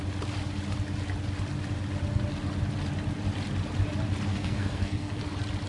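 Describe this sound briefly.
Engine of the car ferry's small towboat running steadily with a low drone as the ferry comes in to the landing.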